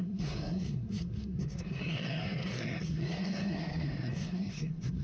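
Sharpie marker drawing quick short strokes on paper, faint, with a longer stroke about two seconds in, over a steady low hum.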